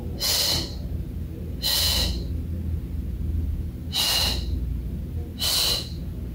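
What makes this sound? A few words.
breathing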